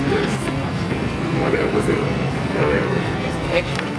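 Indistinct passenger voices over the steady hum of an airliner cabin on the ground before takeoff.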